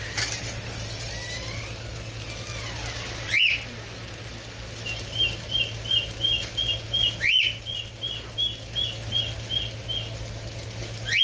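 Pet bird calling: three loud, short rising whistles about four seconds apart, with a run of quick short chirps, about four a second, starting after the first whistle and going on past the second.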